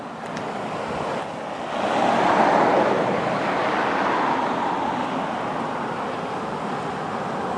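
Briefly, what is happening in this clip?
Union Pacific freight train's diesel locomotives running as the train moves slowly through a rail yard. The engine sound swells and eases several times.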